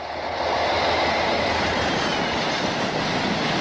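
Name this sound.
freight train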